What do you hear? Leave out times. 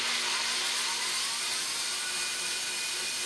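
Homemade bandsaw sawmill running on its electric motor, the freshly sharpened blade cutting through a log: a loud, steady rushing hiss with a low hum underneath.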